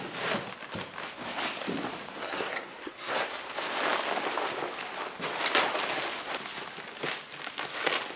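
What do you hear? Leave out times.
Bubble wrap rustling and crinkling, with many small clicks, as it is handled and pulled off a car headlight.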